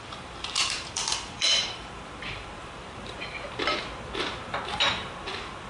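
A metal spoon clinking and scraping against a ceramic bowl while eating, several light clinks, the loudest about a second in.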